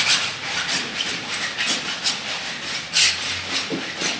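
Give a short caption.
A painting tool rubbing and scrubbing across a large canvas.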